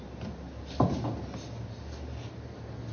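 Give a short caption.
Handling noise: a few scattered soft taps and clicks.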